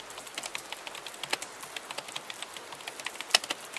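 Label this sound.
computer keyboard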